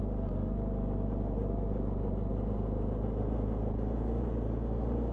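Benelli TRK 502's parallel-twin engine running at a steady, even speed while riding, heard from a camera on the motorcycle, with rumble from the gravel road underneath.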